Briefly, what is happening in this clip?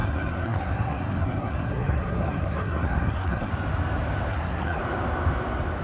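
Jet airliner's engines rumbling with a steady whine on top, fading gradually as the aircraft moves away down the runway.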